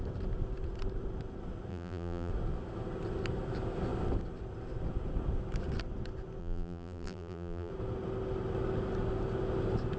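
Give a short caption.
Electric boat drive running steadily, a constant hum over low rumbling noise of the hull moving through the water.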